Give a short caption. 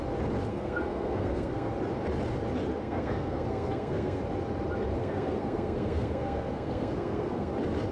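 Diesel train heard from inside the passenger car while it runs at a steady speed: even running noise with a steady whine, and faint clicks of the wheels over rail joints now and then.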